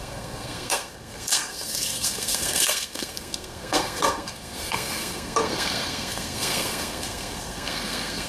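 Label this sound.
tool handling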